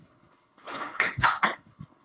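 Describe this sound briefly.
Table tennis ball knocking off the table and the bat in a rally of forehand loop drives.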